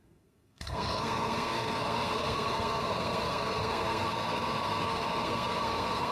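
Heat gun switched on with a click about half a second in; its fan rush and steady high whine rise briefly as it spins up, then run steadily, blowing hot air to shrink heat-shrink tubing.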